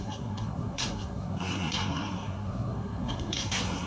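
Light metallic clicks and scrapes of small valve-train parts and a hand tool being worked on the cylinder head of a 212 hemi small engine. A few separate clicks, one about two seconds in with a brief metallic ring.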